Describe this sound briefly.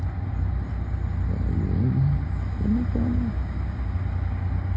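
Diesel locomotive engine idling with a steady low rumble.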